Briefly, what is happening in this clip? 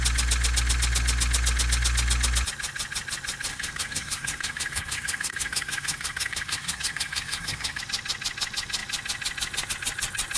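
Small model steam engine running, its cylinder puffing in a fast, even beat.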